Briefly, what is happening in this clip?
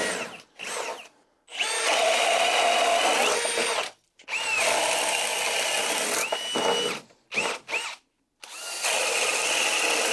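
Four cordless hammer drills (Ridgid, Milwaukee, Bosch and DeWalt) in drill mode, one after another, each boring a 1-5/8-inch Irwin Speedbor spade bit through a wooden beam.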